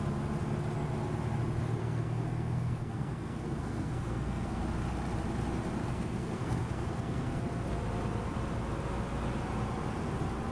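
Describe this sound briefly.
Interior ride noise of a 2010 NABI 40-SFW transit bus cruising on a highway, heard from the rear seats: its Cummins ISL9 diesel engine running steadily under road and tyre noise. Faint whining tones rise slowly in pitch several times.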